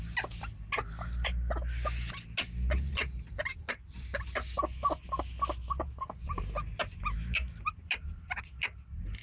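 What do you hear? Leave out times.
Chickens clucking in short, repeated calls.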